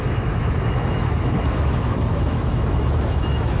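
Steady low rumble of distant road traffic, with a faint steady high whine running through it.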